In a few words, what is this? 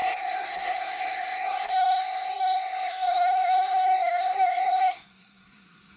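steam locomotive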